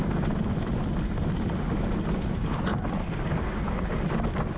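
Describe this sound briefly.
Mountain bike riding down a dirt singletrack: constant wind rush on the microphone over tyre noise, with frequent knocks and rattles from the bike over the rough trail.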